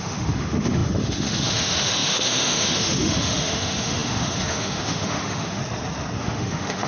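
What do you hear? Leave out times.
A concrete mixer running steadily, with workers' voices over it.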